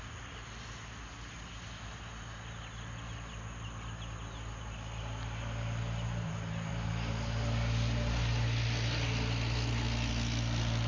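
A low, steady engine drone that grows louder over several seconds and then holds.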